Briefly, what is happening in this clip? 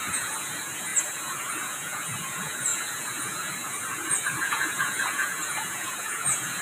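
Night insects chirping steadily, with scattered faint clicks and knocks as a plastic plate is rinsed in a stream and carried back over the rocks.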